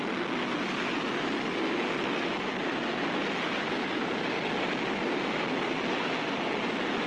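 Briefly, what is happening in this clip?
GE J79 turbojet engine running steadily at idle, a constant even rush of noise with no change in pitch or level.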